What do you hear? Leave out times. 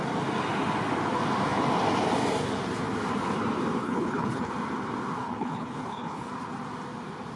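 Outdoor background ambience.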